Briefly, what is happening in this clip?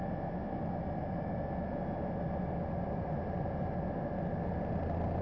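MBB Bo 105 helicopter in flight, heard from inside the cabin: a steady drone from its twin turboshaft engines, rotor and transmission, with a constant high whine over a low hum.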